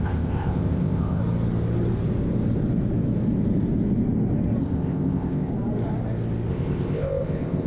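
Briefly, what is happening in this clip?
Steady drone of a light jump plane's engine and propeller, heard from inside the cabin.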